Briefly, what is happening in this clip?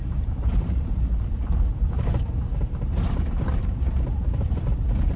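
Car driving: a steady low rumble with frequent short knocks and creaks.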